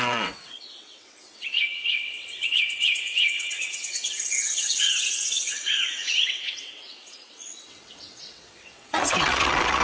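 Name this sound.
tractor engine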